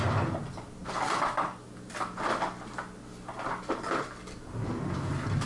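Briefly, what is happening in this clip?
Fountain pen and small plastic parts being handled on a table.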